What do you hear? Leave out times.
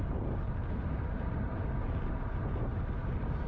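Wind rushing over a bicycle-mounted camera's microphone at racing speed, about 25 to 32 mph, a steady rushing noise with a faint hum from the bike's tyres and drivetrain underneath.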